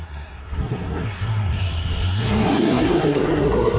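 Brushless motors and propellers of a 7-inch FPV quadcopter (T-Motor F40 Pro II 1600kv), heard through the onboard camera in strong wind. A low rumble of wind on the microphone while the throttle is low, then about two and a half seconds in the motors spool up with a rising whine that stays high.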